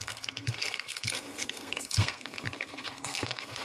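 Thin shrink-wrap plastic crinkling and crackling as it is peeled off a new chrome horse-and-bars grille emblem: a run of irregular small crackles with one louder snap about two seconds in.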